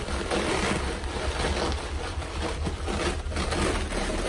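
Tissue paper being pulled out of a box and unfolded by hand, rustling and crinkling irregularly.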